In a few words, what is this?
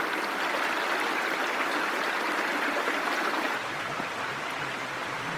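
stream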